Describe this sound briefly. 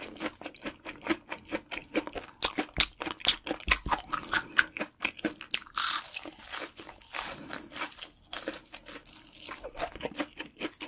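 Close-miked crunching and chewing of crispy Korean fried snacks (twigim), a rapid, irregular run of crisp bites and chews with a few louder crunches.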